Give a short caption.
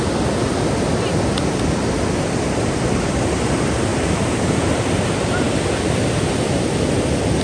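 Ocean surf on a sandy beach: a steady rush of waves breaking and washing up the shore.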